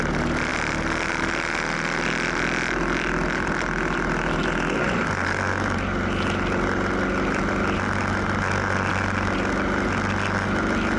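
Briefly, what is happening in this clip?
Motorcycle engine running at road speed, its revs climbing slowly and dropping back several times, with steady road and wind noise underneath.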